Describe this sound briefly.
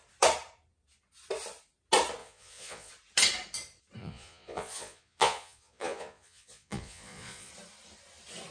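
Metal putty knife scraping wall filler against the edge of a stainless-steel mud pan in many short, irregular strokes.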